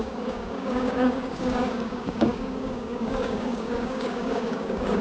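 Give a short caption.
Honeybees buzzing in numbers around an opened hive.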